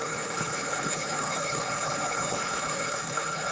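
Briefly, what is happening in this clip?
The electrically driven rotor mechanism of a tabletop model helicopter is running steadily, spinning a main rotor with secondary rotors at its tips. It makes an even motor-and-gear whine made up of several steady tones.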